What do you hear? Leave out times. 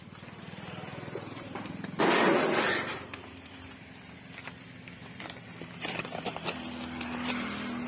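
Crunching and clinking of broken clay roof tiles and burnt debris underfoot, irregular and scattered.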